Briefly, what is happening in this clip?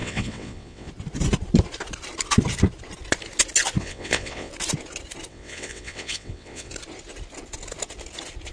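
Utility knife working on plasterboard (drywall).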